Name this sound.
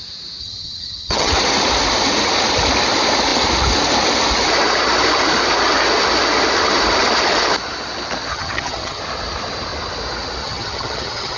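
stream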